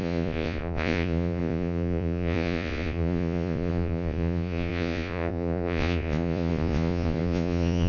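Wind buffeting the microphone of a camera on a moving motorcycle, heavy and steady, over the running of the motorcycle.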